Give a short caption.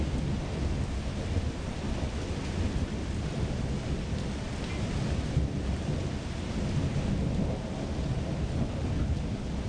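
Thunderstorm: thunder rumbling almost without a break over steady rain, with a few faint drip-like ticks.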